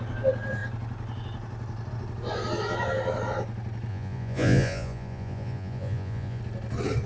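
Royal Enfield Himalayan 450's liquid-cooled single-cylinder engine idling smoothly with a steady low hum, and a brief knock about four and a half seconds in.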